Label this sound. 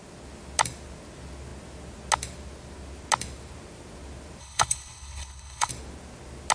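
computer mouse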